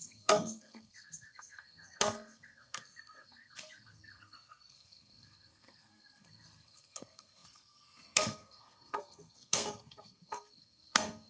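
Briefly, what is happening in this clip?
Machete chopping dry branches on a log.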